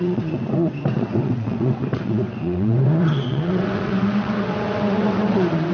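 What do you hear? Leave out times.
Rally car engine under load.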